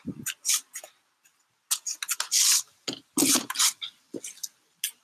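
Irregular clicks, taps and short rubbing rustles close to the microphone, with a brief hiss in the middle: handling noise of the recording device.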